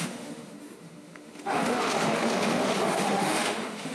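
Automatic sliding doors of a 1978 SamLZ passenger elevator opening: after a short clatter at the start, the door drive starts about one and a half seconds in and runs noisily for about two seconds, then fades.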